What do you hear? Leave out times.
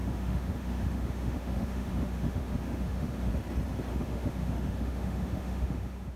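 35-horsepower Swamp Runner longtail mud motor running steadily, pushing a loaded boat along at cruising speed.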